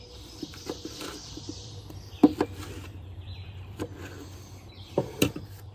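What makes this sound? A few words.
cutlery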